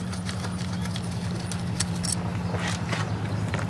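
Light, irregular clicks and taps of plastic and metal as a 2008 Toyota Corolla's ignition coil is worked loose and lifted out by hand, over a steady low hum.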